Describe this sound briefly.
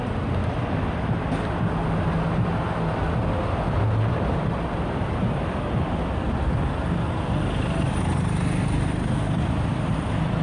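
Road traffic noise.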